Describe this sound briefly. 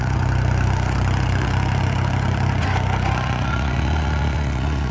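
Farm tractor engine running steadily and close by while the front-end loader works a snowbank.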